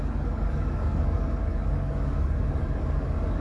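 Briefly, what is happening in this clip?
Steady whir and low rumble inside an air-cooled Porsche 911's cabin, from the retrofit electric air-conditioning blowing through the vents while the car runs, with faint wavering whine tones over the top.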